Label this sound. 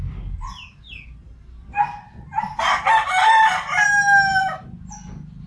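chicken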